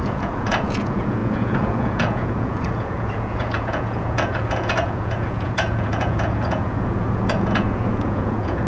Burg Neuleinigen, Neuleiningen, Deutschland - Flagpole on the Castle-tower
Sound of the moving of the flag on the pole recorded at the bottom of the pole.
13 September 2021, 12:00